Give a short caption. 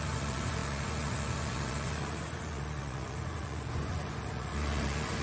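Hydraulic car-scrap baler with grab crane running: a steady mechanical drone from its power unit and hydraulic pump, with a strong low hum.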